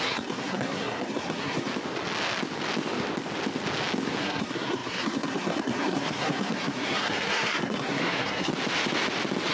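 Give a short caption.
Fireworks display going off: a dense, continuous crackle of pops and bangs from bursting shells and rising comets.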